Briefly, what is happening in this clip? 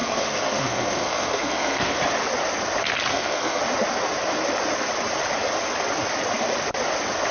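Steady rush of a shallow rocky stream.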